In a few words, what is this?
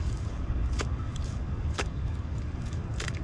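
mud slapping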